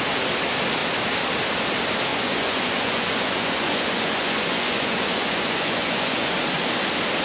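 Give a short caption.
Bousra Waterfall in heavy flow.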